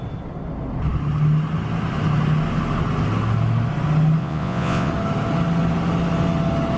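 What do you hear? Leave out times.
Ford 6.0 Powerstroke diesel of a straight-piped F-250 running steadily under way, heard from inside the cab.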